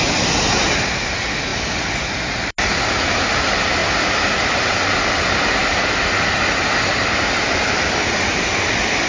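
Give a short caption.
Steady rushing of river water, an even noise without rhythm.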